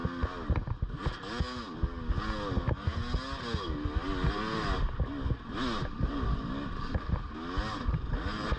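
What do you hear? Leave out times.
Off-road motorcycle engine revving up and down over and over as the bike is ridden along a trail. Knocks and clatter come through as it rides over rough ground.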